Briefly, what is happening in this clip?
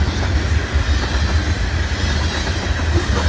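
Freight train of covered hopper cars rolling past at close range: a loud, steady rumble from the wheels and cars, with a regular clickety-clack from the wheels on the rails.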